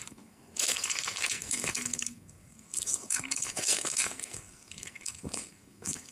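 Handling noise from a plastic toy train engine being picked up and moved about right against the phone's microphone: several separate bursts of crinkly, rustling clatter with short gaps between them.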